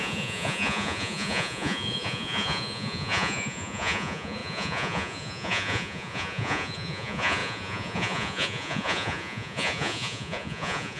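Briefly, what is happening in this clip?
Passenger train coaches rolling past: a steady wheel rumble and clatter over the rail joints.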